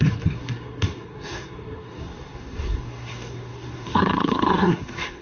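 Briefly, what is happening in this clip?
Shiba Inu growling playfully while worrying a cloth with its mouth and paws.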